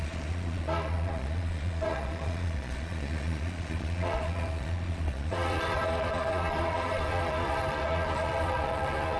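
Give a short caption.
CSX freight train cars rolling through a grade crossing with a steady low rumble of wheels on rail.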